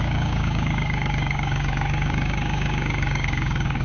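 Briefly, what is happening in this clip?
Swaraj 735 FE tractor's three-cylinder diesel engine running steadily under load while the tractor drives through a flooded, muddy paddy field on half cage wheels, heard from the driver's seat.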